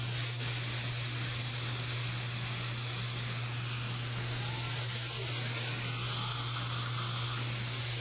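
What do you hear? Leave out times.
Steady hiss over a constant low hum.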